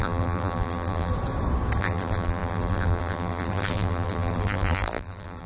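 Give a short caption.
Donovan Pinscher puppy chewing and crunching a raw chicken neck, with wet chewing and a few sharp cracks of bone, over a steady low hum.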